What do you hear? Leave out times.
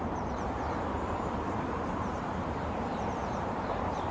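Steady roar of distant freeway traffic, cars passing in an unbroken wash of tyre and engine noise. Short repeated high chirps sound over it throughout.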